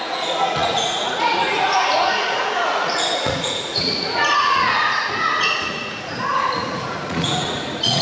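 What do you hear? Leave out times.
A basketball being dribbled and bouncing on a hardwood gym floor, with players' and spectators' voices calling out and echoing around the gym.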